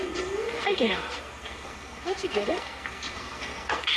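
A person's voice making drawn-out wordless sounds that glide up and down in pitch, over a steady low hum, with a sharp click just before the end.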